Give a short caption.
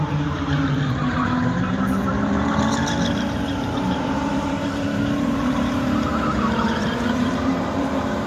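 Several drift cars running hard on a track, their engines revving up and down in overlapping pitches while tyres squeal through slides.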